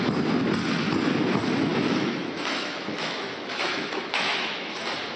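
Thuds and slaps from a rifle drill team's routine. A dense run of low thuds gives way about halfway in to separate sharp impacts roughly every half second.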